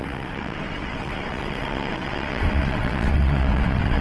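Tracked excavator's diesel engine running with its hydraulics working the sorting grapple, the rumble growing louder and deeper about two and a half seconds in.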